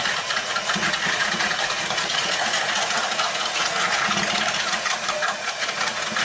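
Electric hand mixer running steadily at speed, its twin beaters creaming butter and sugar in a plastic bowl, with a dense rapid ticking of the beaters through the mixture.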